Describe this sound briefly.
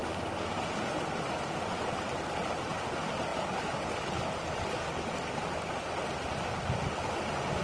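Fast creek water rushing and splashing over a mossy rock and snagged twigs, in spring flow, a steady loud rush.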